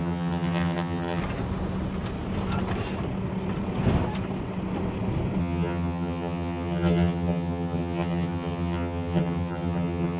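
Automated side-loader garbage truck running at the curb while its hydraulic arm grabs, lifts and tips a polybin into the hopper, with a steady hum under the work. There are clunks as the bin is dumped, the loudest a few seconds in and about two-thirds of the way through.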